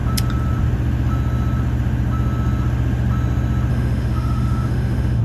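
JLG 600A articulating boom lift's motion alarm beeping about once a second, a single steady tone, over the machine's engine running steadily; the alarm sounds while a boom or platform function is being operated.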